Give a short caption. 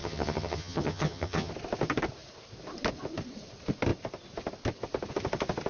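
A hand beating thick wheat-flour-and-jaggery gulgula batter in a stainless steel bowl.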